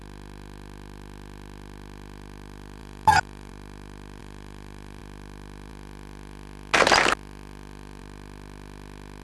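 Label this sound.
electrical hum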